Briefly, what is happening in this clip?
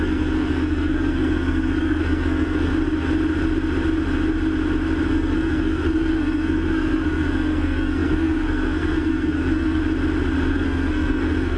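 Single-engine light aircraft's engine and propeller running steadily in cruise flight, one constant drone with no change in pitch.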